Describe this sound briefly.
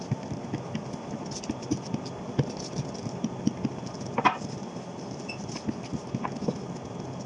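Wooden rolling pin working dough on a dusted glass countertop: faint, irregular soft taps and knocks as it rolls and is set down.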